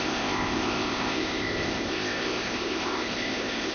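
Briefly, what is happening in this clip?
Pongo M210S robot vacuum running in auto cleaning mode.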